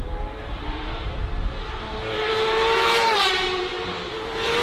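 Classic superbike racing motorcycle at full throttle, climbing the road toward the listener. The engine note rises, dips about three seconds in, then rises again and drops away at the end.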